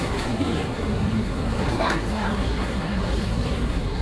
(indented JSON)
{
  "title": "Sec., Xinhai Rd., Da'an Dist. - Walking on the road",
  "date": "2015-06-28 17:32:00",
  "description": "Walking across the road, Then go into the convenience store",
  "latitude": "25.02",
  "longitude": "121.54",
  "altitude": "30",
  "timezone": "Asia/Taipei"
}